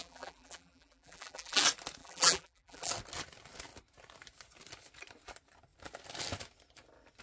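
Clear plastic packaging bag crinkling and rustling in irregular bursts as it is pulled open and a binder is worked out of it, the loudest bursts about two seconds in and another near the end.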